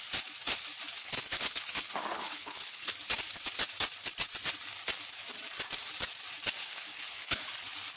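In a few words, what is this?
frying onions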